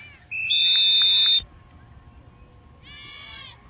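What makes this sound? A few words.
whistle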